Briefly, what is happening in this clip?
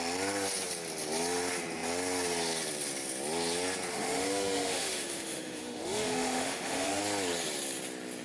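Petrol brush cutter (string trimmer) cutting meadow grass.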